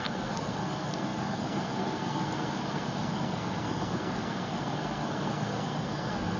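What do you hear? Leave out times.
CrossCountry Class 221 Super Voyager diesel-electric multiple unit pulling slowly away, its underfloor diesel engines running steadily with a low hum.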